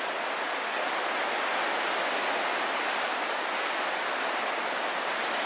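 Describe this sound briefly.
Ocean surf: a steady, even wash of noise with no single breaking wave standing out.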